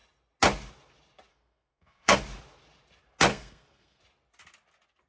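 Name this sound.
rifle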